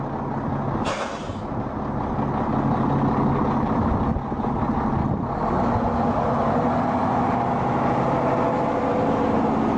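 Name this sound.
semi truck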